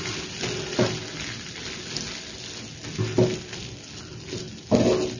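Egg and vegetable fry sizzling in a hot non-stick pan after the burner is switched off, while a plastic spatula stirs it through. There are a few scrapes of the spatula against the pan, the loudest near the end.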